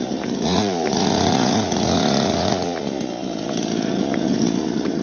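A chainsaw cutting bamboo, its engine revving up and down in pitch as it works.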